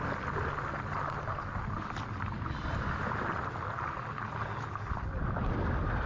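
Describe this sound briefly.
Steady wind rumble on the microphone of a camera mounted on a moving paddle board, with water washing and splashing against the board.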